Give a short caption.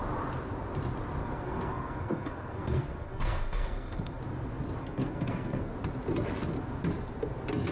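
Stainless-steel hot dog cart being wiped down and handled: irregular clanks and taps of metal lids and tongs.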